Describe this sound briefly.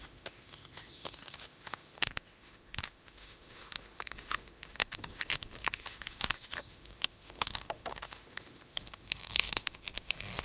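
Plastic blister pack of batteries being torn open and handled.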